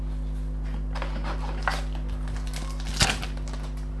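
2023 Panini Donruss Optic football cards handled in the fingers, sliding against each other with a few soft flicks and rustles. The sharpest flick comes a little after three seconds in. A steady low electrical hum runs underneath.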